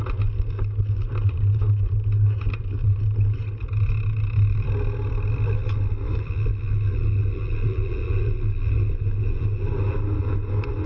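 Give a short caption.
Mountain bike being ridden over a dirt trail: a steady low wind rumble on the bike-mounted camera, with constant small rattles and crunches from the tyre and bike over the rough ground.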